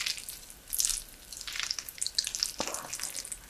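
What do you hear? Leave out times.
Chopsticks digging into and lifting a slippery heap of raw whitebait (silchi) sashimi, close to the microphone.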